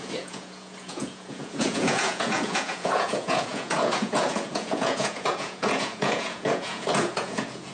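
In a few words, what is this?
scissors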